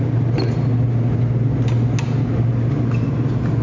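Steady low machine hum from the kitchen equipment around a dough mixer and lit burner, with a few light clicks about half a second, two seconds and two and a quarter seconds in.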